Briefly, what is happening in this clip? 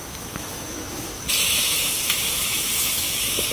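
Scallops in their shells sizzling on a charcoal shichirin grill.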